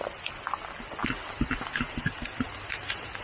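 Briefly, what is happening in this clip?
Light rain.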